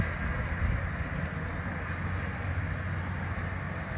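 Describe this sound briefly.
Steady outdoor background noise: a low rumble with a faint hum underneath and an even hiss.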